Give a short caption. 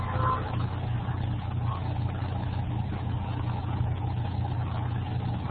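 A steady low hum picked up by an open microphone while nobody speaks.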